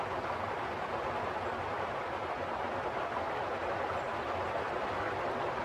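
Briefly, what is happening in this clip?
Running water: a steady, even rush with no separate splashes or drips.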